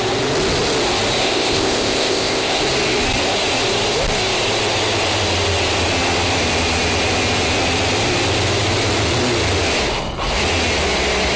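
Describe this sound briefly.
Small drone's electric motors and propellers buzzing loudly, picked up by its own onboard camera microphone. The pitch wavers up and down as the throttle changes.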